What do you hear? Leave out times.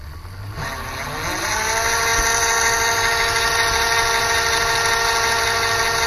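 Mini lathe's motor and spindle gear train spinning up with a rising whine, running steadily with a high, even whine.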